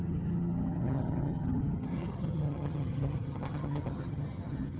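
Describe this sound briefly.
Drift car engine at high revs.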